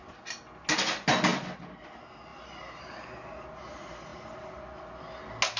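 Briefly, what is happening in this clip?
Metal tools and small parts clinking and clattering as they are handled, in three short bursts.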